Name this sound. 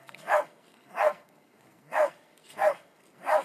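dog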